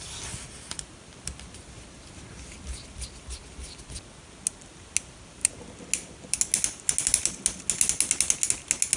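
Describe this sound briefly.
Small metal parts of a WPL C34 metal front axle clicking and scraping as the steering knuckle is handled and screwed on with a small hex driver. Scattered single clicks.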